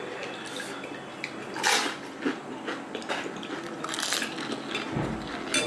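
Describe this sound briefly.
A plastic spoon clinking and scraping against a glass bowl as sour water is spooned into a crisp fuchka (panipuri) shell, with a few short crunching and clattering sounds.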